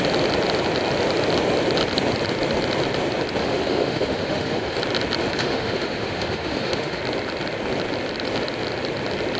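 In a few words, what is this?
wind noise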